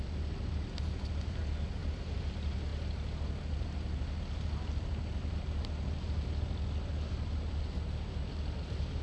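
Engine of a small wooden water-taxi boat running steadily under way, a constant low drone with the rush of water and wind over it.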